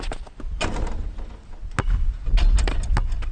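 A basketball striking the hoop, then bouncing again and again on an asphalt court as it is dribbled: a run of sharp, irregular knocks over a steady low rumble.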